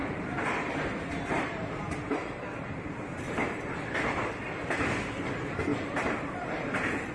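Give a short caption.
Express train coaches running through a station, heard from on board: a steady rumble of the train in motion with irregular sharp clicks from the wheels crossing rail joints and points.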